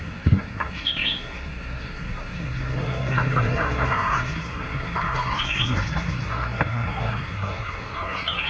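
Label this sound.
animal calls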